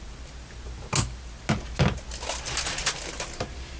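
Scissors snipping through lace trim: three sharp snips in the first half, then a quicker run of lighter clicks and crinkling as the trimmed pieces are handled.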